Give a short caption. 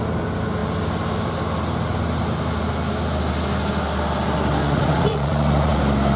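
Heavy diesel truck engines on the road. A Hino tractor unit hauling a container trailer runs past with a steady engine drone and fades away.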